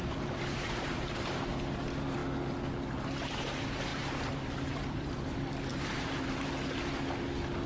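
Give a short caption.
A boat engine runs at a steady pitch over the water.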